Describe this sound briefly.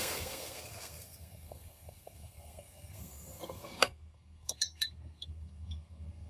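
Angle grinder grinding the edge of a steel knife blank, its motor whining steadily.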